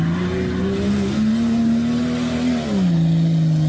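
Off-road SUV's engine revving under load on a steep slope. Its pitch climbs over the first second or so, holds, then drops about three seconds in.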